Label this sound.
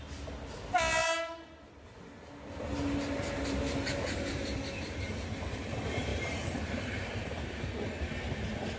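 train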